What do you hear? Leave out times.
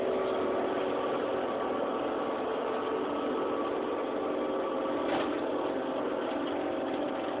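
Tractor engine running steadily while powering a McConnel reach-arm flail mower whose head is cutting along a hedge.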